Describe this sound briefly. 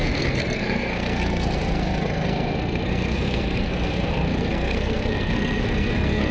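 Indoor rental kart's engine heard from onboard, loud and close.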